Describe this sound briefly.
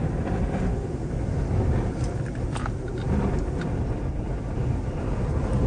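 Strong wind from a nearby tornado buffeting the microphone: a steady, heavy low rumble that swells and eases, with a few faint ticks.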